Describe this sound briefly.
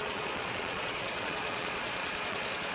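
Small stationary engine running steadily, driving a homemade well-drilling rig through belts, a chain and bevel gears, with a continuous mechanical clatter from the drive.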